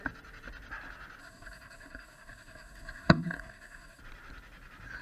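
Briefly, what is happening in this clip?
Handheld SB7 spirit box sweeping through radio stations: a steady, fluttering hiss of static, broken by a few sharp clicks.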